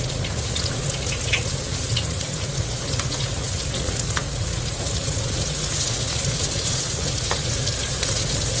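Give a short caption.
Breaded crappie fillets frying in oil in a disc-blade wok: a steady sizzle with scattered small pops of spattering oil.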